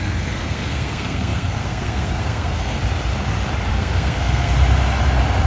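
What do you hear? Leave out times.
Heavy rain pouring onto a wet road while buses and cars drive through it, a steady hiss of rain and tyres on standing water over a low traffic rumble.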